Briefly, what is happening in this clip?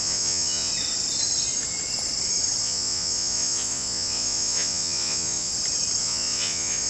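Steady, high-pitched trilling of insects in a rainforest, pulsing slightly. A few faint thin notes and ticks sound underneath.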